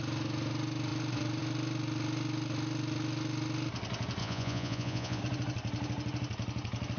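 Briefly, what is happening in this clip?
Honda CG-125's air-cooled single-cylinder four-stroke engine running with tappet clatter; the tappets were left loose on the freshly rebuilt engine with its new piston.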